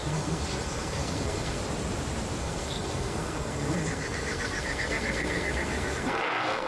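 Summer outdoor ambience: a steady hiss with insects trilling, including a fast even pulsing trill of about eight beats a second that starts about three and a half seconds in. Near the end a brief louder rush of noise cuts across it.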